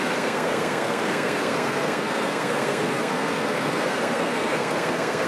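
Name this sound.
stream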